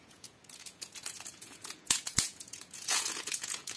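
Thin plastic shrink-wrap being torn and peeled off a small card-deck box, with a run of crinkling and crackling. Two sharp clicks come a little past halfway, and a louder crinkle follows about three seconds in.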